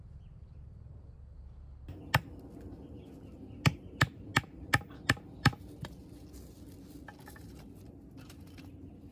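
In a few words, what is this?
tool striking wood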